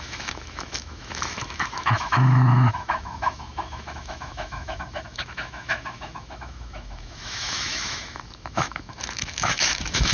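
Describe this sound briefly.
Dog panting while it paws at a cloth towel on gravel, with rustling of the cloth and scuffing on the stones.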